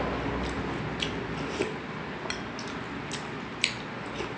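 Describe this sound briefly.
Metal spoon clinking against the dishes of a meal.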